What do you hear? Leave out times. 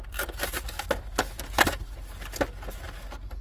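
Clunks, thumps and rattles of food and cans being packed into an Iceco 12-volt portable fridge and its lid being handled, with a few sharp knocks.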